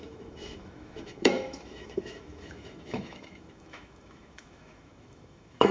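A ceramic plate knocking against the rim of a stainless steel bowl as it is set on as a lid and lifted off again: a few sharp clinks. The loudest comes a little under one and a half seconds in, a smaller one comes about halfway, and a cluster comes near the end.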